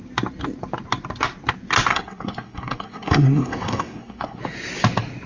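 Irregular light plastic clicks and taps from the lid of a Freesat UHD set-top box being pressed and lined up to snap back onto the case.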